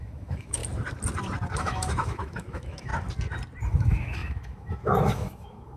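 Dogs panting and scuffling as they run and wrestle in play on dirt, with a louder short outburst from the dogs just past four and a half seconds in.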